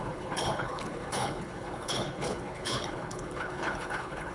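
Raw chicken pieces being dropped by hand, one by one, onto potato chunks in a pressure cooker: a faint wet slap or knock about every three-quarters of a second.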